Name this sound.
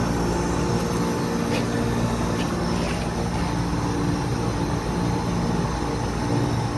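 refrigerant hiss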